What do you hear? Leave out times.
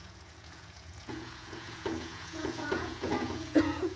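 Tomato masala sizzling as it fries in oil in an iron kadai.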